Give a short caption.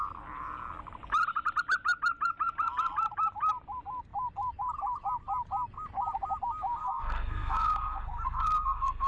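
Zebra doves (perkutut) cooing, a male and a female, in repeated bouts of rapid staccato trilled notes.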